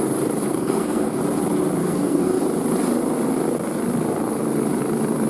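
Eurocopter EC145 helicopter in flight: a fast, steady beat of the main rotor blades over a high, steady turbine whine.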